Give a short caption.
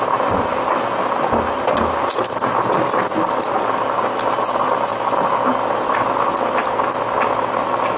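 Plastic building-block pieces of a toy robot car clicking and rattling as hands handle it and pull pieces off, a scatter of small irregular clicks.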